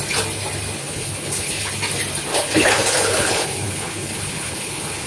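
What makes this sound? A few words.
frying oil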